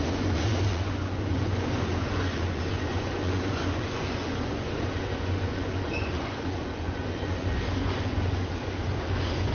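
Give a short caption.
Double-stack intermodal freight train's well cars rolling steadily across a bridge overhead: a continuous loud rumble of steel wheels on rail and bridge.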